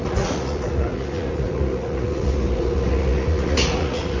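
Steady low room rumble with a constant hum, and a single sharp click about four seconds in.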